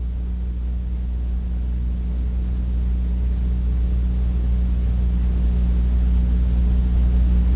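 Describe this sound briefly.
Steady low electrical hum with hiss from an old videotape soundtrack, with no other sound, growing slowly louder.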